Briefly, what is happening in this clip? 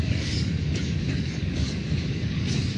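Freight train of open-top wagons rolling past at a distance: a steady low rumble with irregular short clatters from the wheels.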